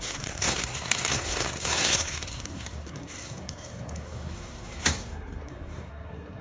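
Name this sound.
plastic packaging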